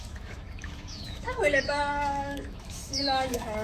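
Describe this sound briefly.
Hands washing rice in a plastic basin of water, with soft sloshing and dripping as the grains are stirred and lifted out.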